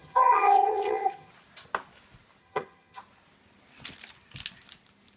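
A toddler's single drawn-out wordless vocal sound, about a second long and stepping down in pitch, followed by a few faint clicks and taps of toys being handled.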